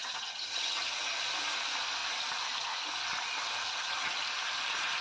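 Chopped onions sizzling in hot oil in an open pressure cooker as they are spooned in: a steady, loud hiss.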